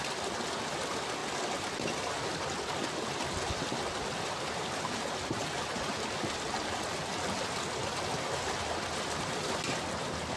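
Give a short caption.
Firewood rounds being split with an axe.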